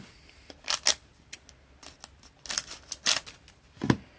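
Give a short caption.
A plastic card sleeve and a sealed foil trading-card pack being handled.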